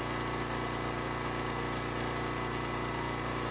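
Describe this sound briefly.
Honda GX270-clone single-cylinder engine of a Champion generator running steadily on propane.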